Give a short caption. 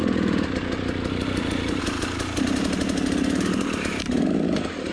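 Enduro dirt bike engine under load at low speed.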